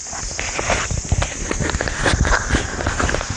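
Footsteps crunching and knocking on dry grass and stony ground, irregular and several a second, over a steady hiss.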